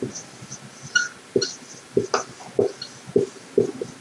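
Orange marker pen writing a word on a white board: faint, a string of about ten short strokes and light squeaks of the tip.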